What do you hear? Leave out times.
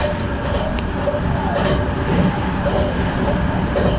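Electric train running along the line, heard from inside the front car.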